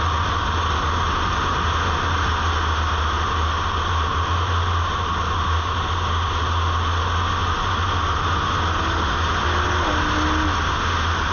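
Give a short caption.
Audi RS5 Sportback driving on a wet track: a steady rush of wind and tyre noise over a deep, even rumble, with no clear rise and fall of the engine.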